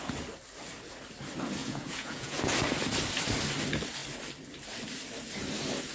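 Oxford Sandy and Black piglets rustling and pattering about in straw bedding, louder about halfway through.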